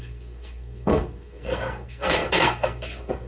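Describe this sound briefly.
Several short knocks and clatters of kitchen items being handled and set down.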